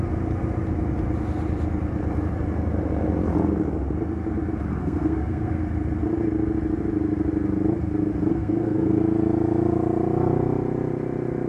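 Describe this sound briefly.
Honda CBR250RR parallel-twin running through an R9 GP series stainless full-system aftermarket exhaust while ridden. The engine note climbs with each acceleration and drops at the gear changes, several times over.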